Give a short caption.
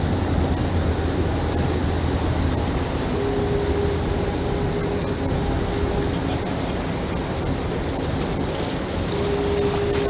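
Wind buffeting the microphone over the churning propeller wash of a passing Great Lakes freighter.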